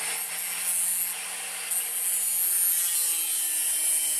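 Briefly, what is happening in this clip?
Angle grinder with a cutting disc slicing through circular saw blade steel. The disc on the metal makes a continuous harsh hiss, and the motor's whine dips and recovers as the cut loads and eases.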